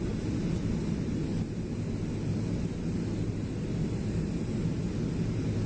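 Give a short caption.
Steady low roar inside the cabin of a Boeing 777-300ER airliner in flight, with a faint underlying hum.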